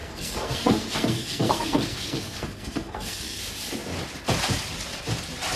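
Irregular rubbing and scraping with light knocks and thuds: dough being worked and rolled out on a wooden work table.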